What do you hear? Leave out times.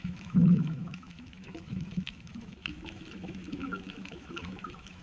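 Muffled underwater sound picked up by a submerged camera: a steady low hum under a faint watery hiss.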